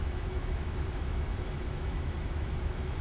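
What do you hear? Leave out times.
Steady cockpit noise of an Airbus A320 in flight on approach: an even rush over a deep low rumble, with a faint steady hum.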